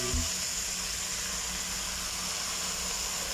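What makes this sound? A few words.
sizzling pot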